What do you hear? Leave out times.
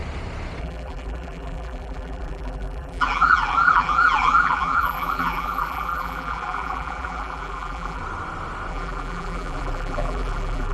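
Street traffic rumble.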